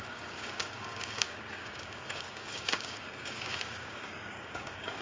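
Plastic bubble wrap crinkling and crackling as it is cut with scissors and pulled back off a cardboard box, with a few sharp clicks.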